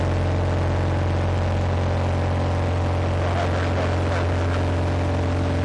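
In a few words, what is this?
airplane engine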